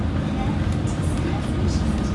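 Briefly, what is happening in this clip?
Scania OmniCity single-deck bus's diesel engine idling, heard from inside the passenger cabin.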